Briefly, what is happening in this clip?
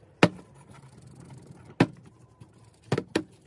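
Scattered sharp clicks and light metallic knocks as a bicycle fork is handled and rubbed with a cloth. A few single clicks come first.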